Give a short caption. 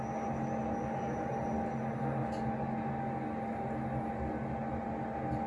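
Thyssenkrupp passenger elevator heard from inside the car on its way down.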